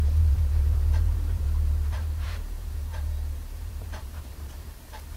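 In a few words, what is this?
dog footsteps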